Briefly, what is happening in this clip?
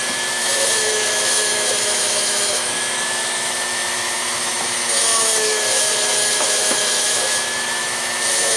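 Dremel rotary tool running with a steady high whine, its grinding stone worked against cured JB Weld epoxy and steel at the spoke-to-hub joints of a wheel.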